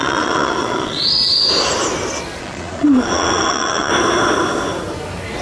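A woman breathing slowly and deeply, two long breaths, during a held yoga stretch. Faint steady high-pitched tones run behind, and there is a short low knock about three seconds in.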